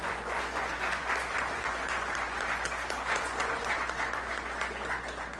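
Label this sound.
applause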